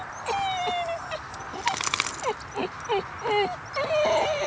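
Basenji whining in a string of high, wavering whines and short yelps, eager at a hare's burrow. A brief scratchy rustle comes about two seconds in.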